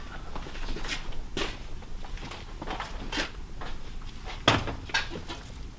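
Short, irregular scratches of a pencil drawing tick marks on the paper face of a drywall sheet overhead, with a sharp click right at the start.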